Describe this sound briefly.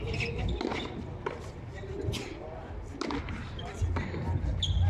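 Frontón a mano rally: the ball smacking repeatedly off players' bare hands, the wall and the concrete floor in sharp, irregularly spaced strikes, with voices in the background.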